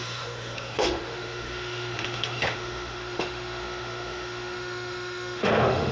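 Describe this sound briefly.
DR 5-ton electric hydraulic log splitter running with a steady motor and pump hum while wood rounds are split. Several loud, sharp cracks and knocks of wood splitting and split pieces being handled on the beam break in at irregular times.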